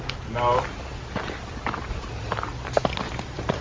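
Footsteps of people walking on a dirt forest trail, a scattering of irregular steps over a low steady rumble.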